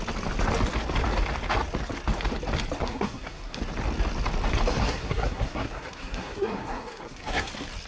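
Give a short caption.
Mountain bike descending a rocky, rooty dirt trail: tyres rolling over dirt and stones.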